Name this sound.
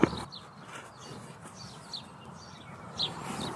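horse hooves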